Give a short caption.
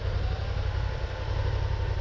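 Yamaha Ténéré adventure motorcycle being ridden on a gravel road.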